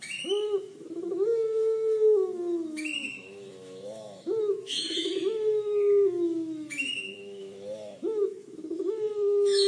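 A Barbary dove of the puter pelung type cooing in the drawn-out 'crying' (menangis) style. It gives three long coos, each rising quickly and then sliding slowly down in pitch.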